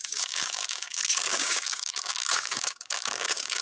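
Foil wrapper of a baseball card pack being torn open and crinkled by hand: a dense, continuous crackling rustle with a brief lull about three seconds in.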